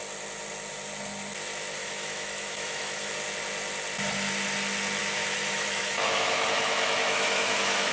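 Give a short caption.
Electric jigsaw mounted upside down in a homemade wooden table, running steadily while a strip of plywood is fed into the blade.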